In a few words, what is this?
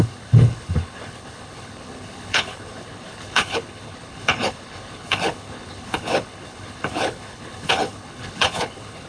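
knife chopping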